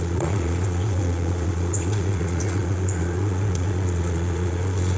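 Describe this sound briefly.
Spinach pakoras deep-frying in hot oil in a wok: a faint sizzle with scattered small crackles and pops as batter is dropped in by hand.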